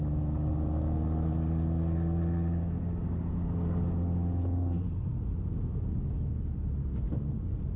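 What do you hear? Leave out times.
Turbocharged Subaru WRX flat-four with a Tomei aftermarket exhaust accelerating hard through the gears: the engine note rises, drops at each of four upshifts.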